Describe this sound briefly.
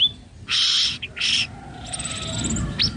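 A young tledekan laut, a flycatcher kept as a songbird, singing in repeated short bursts of high, quick warbling chirps.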